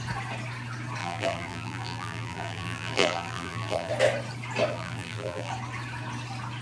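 Aquarium water trickling and splashing over a steady low hum, with a few louder splashes around the middle.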